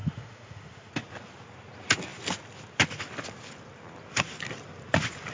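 A metal digging blade striking and chopping into hard, dry clay soil: about seven sharp knocks at irregular intervals, a second or so apart.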